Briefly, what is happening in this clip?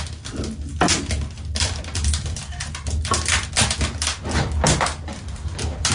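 Wood fire crackling and popping on an iron grate in an open brick hearth, with irregular sharp snaps throughout.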